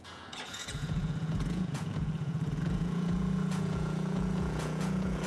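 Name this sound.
scooter engine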